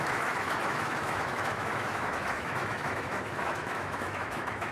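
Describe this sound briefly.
Large auditorium audience applauding steadily.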